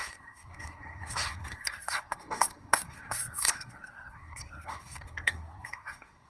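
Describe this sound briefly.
Machete blade scraping and cutting thin bamboo sticks, with frequent sharp clicks and knocks of blade and bamboo pieces.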